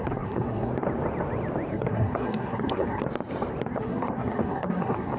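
Fireworks display: aerial shells bursting in a rapid, irregular series of bangs, several a second, over a continuous dense rumble.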